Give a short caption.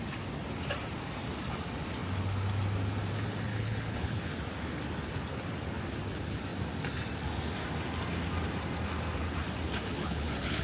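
City street traffic on rain-wet roads: a steady hiss of tyres and engines.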